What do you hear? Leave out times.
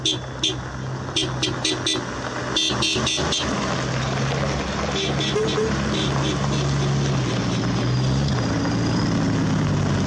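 A convoy of 4x4 off-road pickup trucks approaching on gravel.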